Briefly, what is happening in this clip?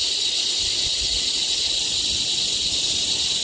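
Steady, high-pitched insect chorus that runs without a break.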